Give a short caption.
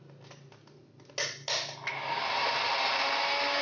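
Blue PVC pipe fittings clicking and knocking as they are handled, a handful of sharp clicks.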